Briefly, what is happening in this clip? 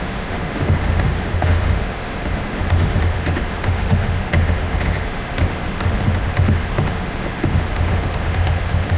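Typing on a computer keyboard, entering a username and password in irregular runs of key clicks, with a few sharper, louder clicks among them.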